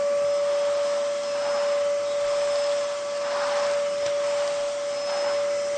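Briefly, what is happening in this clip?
Vacuum cleaner running while vacuuming: a steady motor whine over the rush of air.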